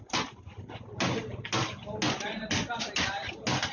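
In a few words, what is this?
spatula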